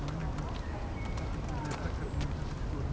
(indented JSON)
{
  "title": "Poznan, at Rusalka lake - air pockets",
  "date": "2015-06-27 14:37:00",
  "description": "lots of air pockets bursting on the surface of the lake.",
  "latitude": "52.43",
  "longitude": "16.88",
  "altitude": "73",
  "timezone": "Europe/Warsaw"
}